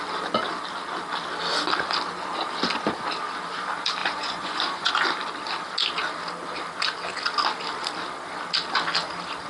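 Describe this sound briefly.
Close-miked chewing of beef tripe and rice.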